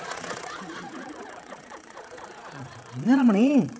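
Sewing machines running with a fast steady clatter and faint background voices, fading away over the first second or so. About three seconds in, a loud voice calls out.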